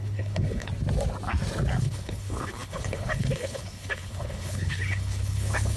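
Lions growling over a fresh kill, with scattered short, higher-pitched calls and a steady low hum underneath.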